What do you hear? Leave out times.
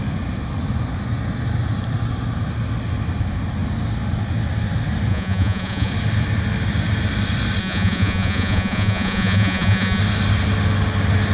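Boeing 737 MAX's CFM LEAP-1B turbofan engines running at low thrust as the airliner taxis, a steady jet whine and rush that grows gradually louder as it approaches.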